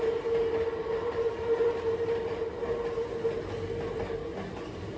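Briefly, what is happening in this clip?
Maroon electric commuter train running along a station platform, its wheels clattering over the rail joints.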